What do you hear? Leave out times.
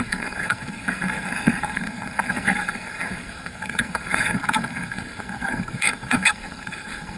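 Muffled underwater noise heard through a sealed camera housing, broken by irregular sharp clicks and knocks as crabs clamber over the crab pot and the camera. The louder knocks cluster in the first two-thirds.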